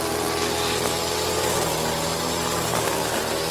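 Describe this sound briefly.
Small petrol engine of a grass cutter: a couple of clicks.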